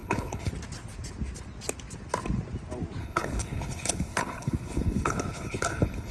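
Pickleball rally: a paddle hitting the hard plastic ball, sharp pops about once a second.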